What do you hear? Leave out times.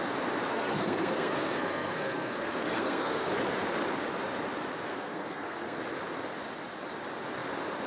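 Wind rushing past an FPV model aircraft's onboard camera in flight, with a thin, steady, high whine from its electric motor running underneath.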